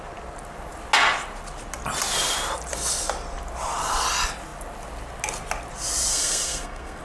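A glass set down sharply on a glass tabletop about a second in, then several hissing breaths drawn and blown through an open mouth burning from spicy noodles, with spoons scraping in bowls.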